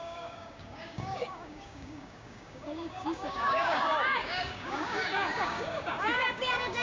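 Several voices, high like children's, shouting and calling over one another during a football game. Fairly quiet at first, louder from about three and a half seconds in and again near the end.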